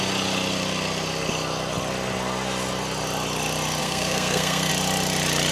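Engine of a motorcycle-based rotavator running steadily under load as its tines dig into the soil, a constant even drone.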